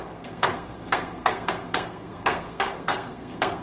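Chalk striking and scratching on a blackboard in short, sharp, uneven strokes, two to three a second, as words are written.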